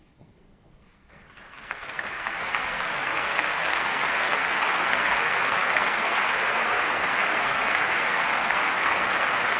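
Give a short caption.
Audience applauding.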